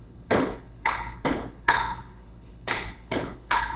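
Table tennis rally: a ping pong ball clicking sharply off paddles and the table about twice a second, some hits ringing briefly, with a pause of about a second partway through.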